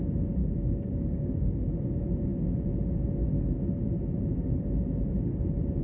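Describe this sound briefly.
Airbus A320neo cabin noise during the climb after takeoff: a steady deep rumble of engine and airflow with a constant mid-pitched hum on top. The engines are Pratt & Whitney PW1100G geared turbofans.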